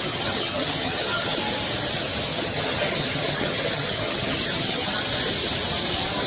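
A steady, even hiss with no distinct strokes or clicks.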